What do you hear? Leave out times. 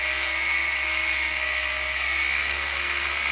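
Electric power drill boring injection holes into the mortar joints of a stone wall for a drill-and-inject damp-proof course, running with a steady high whine.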